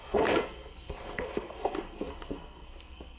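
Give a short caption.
Plastic soap mould being handled and turned upside down onto a tray.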